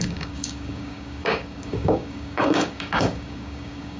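Handling noise from working on an open laptop: a few faint clicks, then four short, sharp knocks about half a second apart, over a faint steady hum.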